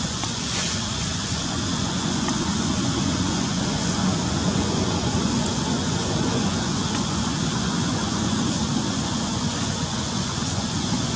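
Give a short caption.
Steady low rumbling background noise that grows slightly louder as it goes on, with a few faint ticks.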